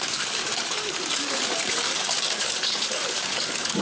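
Rain and hail falling hard, a dense hiss full of sharp ticks of hailstones striking.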